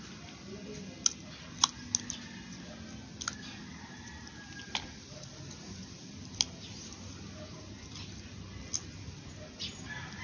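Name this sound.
bird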